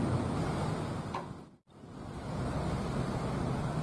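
Steady wind and sea surf on the shore, with wind on the microphone. The sound drops out for a moment about two seconds in.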